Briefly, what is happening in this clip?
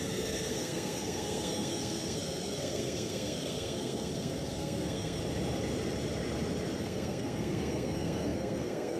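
Airbus A321 jet engines at taxi power as the airliner rolls close past: a steady roar topped by a high turbine whine.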